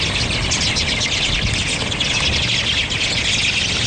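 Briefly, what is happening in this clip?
A large flock of redpolls chattering and twittering without a break, many calls overlapping into a continuous high chorus that swells and eases. A low rumble runs underneath.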